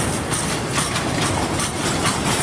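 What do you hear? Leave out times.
Freight train boxcars rolling past a grade crossing: a steady, loud rush of steel wheels on the rails with scattered clicks.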